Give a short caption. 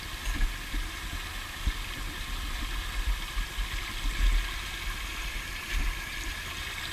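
Shallow creek trickling over rocks as a steady hiss, with irregular low thuds from walking footsteps close to the microphone.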